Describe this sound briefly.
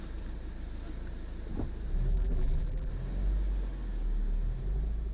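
Car driving.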